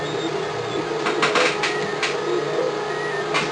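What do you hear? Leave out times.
Desktop 3D printer running a print, its stepper motors whirring in short tones that keep changing pitch as the hotend moves.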